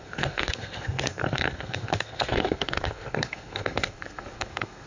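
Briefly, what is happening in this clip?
Fingernails picking and scratching at a tape seal on the corner of a cardboard box.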